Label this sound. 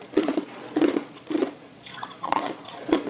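ice chewing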